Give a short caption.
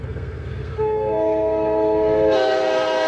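Diesel locomotive approaching and sounding its air horn.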